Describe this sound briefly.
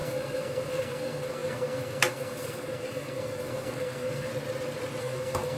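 Chicken curry simmering in a wok over a steady hum with one constant tone. A wooden spatula stirs the pieces and knocks sharply against the pan a couple of times.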